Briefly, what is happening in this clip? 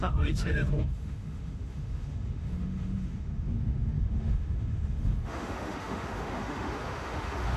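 Car driving on a road, heard from inside.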